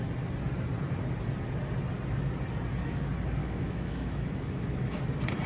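Steady low hum and hiss of a supermarket's background noise, with a few faint clicks near the end.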